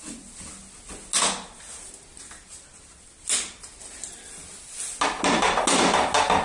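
Knocks and clicks of a pool table cushion rail being worked onto the metal pin of a wooden centre-pocket block: two single knocks, then a fast clatter of knocks from about four and a half seconds in.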